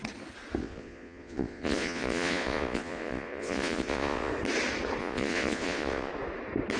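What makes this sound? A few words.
firework battery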